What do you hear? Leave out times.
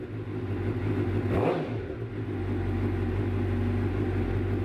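Suzuki GSX-R inline-four sportbike engine breathing through a Two Brothers aftermarket exhaust.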